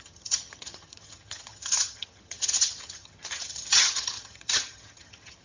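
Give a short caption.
Paper and foil wrappings crinkling and rustling in short, irregular bursts as hands work tape around a toe.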